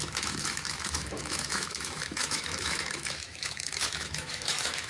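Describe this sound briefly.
Plastic biscuit wrapper crinkling and crackling as the packet is torn open by hand, with small irregular snaps as the biscuits are broken into pieces.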